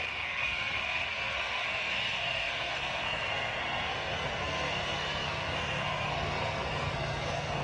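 Jet engines of a Batik Air Airbus A320 taxiing at low power: a steady high whine over a rumble. A low steady engine hum from a road vehicle joins about five and a half seconds in.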